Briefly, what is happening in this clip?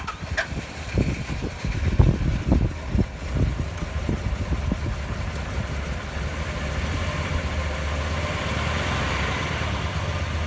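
Dodge Ram 3500 pickup's engine started cold.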